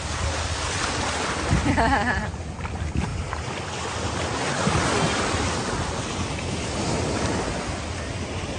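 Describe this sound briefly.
Small waves breaking and washing up a sandy beach in shallow surf.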